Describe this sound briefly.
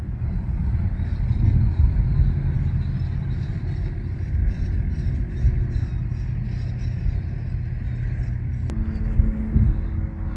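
Steady low outdoor rumble of distant vehicle engines, with a low hum that swells and fades several times.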